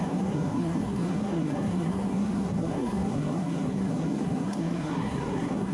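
A gas torch flame roaring steadily: an even low rumble with no strikes in it.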